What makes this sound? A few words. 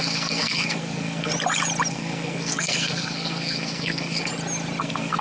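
pouring liquid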